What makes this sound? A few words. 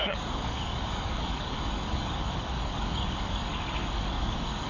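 voice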